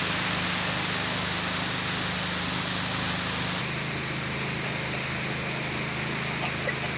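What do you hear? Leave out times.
Heavy rain pouring down onto the water, with a boat's motor running steadily underneath.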